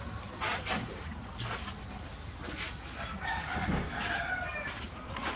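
Baby macaque scrambling over a wooden bench: a few knocks and bumps, a sharp one about half a second in and a heavier thump about three and a half seconds in, with faint calls behind.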